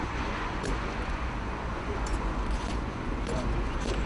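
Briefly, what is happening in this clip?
Open-air crowd ambience with faint murmuring and a low rumble, broken by scattered sharp clicks and taps from an honour guard's boots on stone paving and rifles being handled as the guard takes position.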